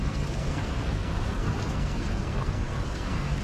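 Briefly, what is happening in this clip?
Twin Suzuki outboard motors idling with a steady low hum over water and wind noise.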